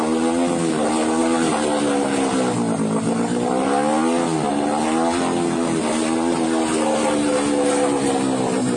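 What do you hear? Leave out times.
Sport motorcycle engine running half-submerged in floodwater, revved up and down again and again with the throttle.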